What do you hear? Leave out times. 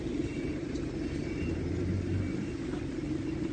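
Alexander Dennis Enviro200 single-deck bus engine running steadily at a stop.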